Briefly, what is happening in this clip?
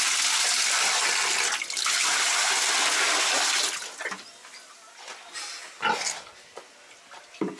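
Water poured from a bucket into a pig's trough.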